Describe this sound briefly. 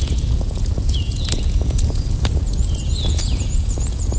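Wood fire in a fireplace crackling, with scattered small ticks and three sharper pops over a steady low rumble.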